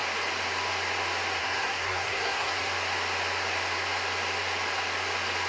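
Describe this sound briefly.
Air Venturi 220-volt high-pressure electric air compressor running steadily while filling an air tank: a constant low hum under an even, loud rushing noise.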